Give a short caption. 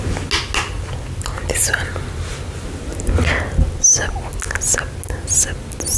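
Soft whispering close to a foam-covered microphone, broken by scattered sharp clicks and taps.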